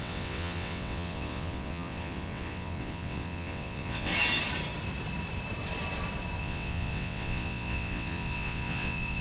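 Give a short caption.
Freight cars rolling past at close range: a steady rumble of steel wheels on rail.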